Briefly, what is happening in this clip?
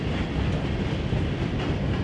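Empty open-top stone hopper cars of a freight train rolling steadily past, with a few sharp clanks.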